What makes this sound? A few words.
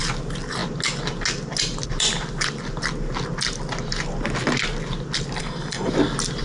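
chewing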